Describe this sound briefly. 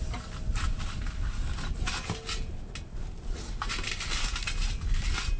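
Wood fire crackling and popping under a cauldron.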